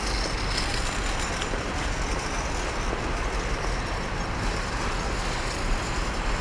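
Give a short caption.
Busy street ambience on a walking camera's microphone.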